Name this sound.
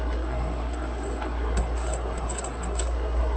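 vape mod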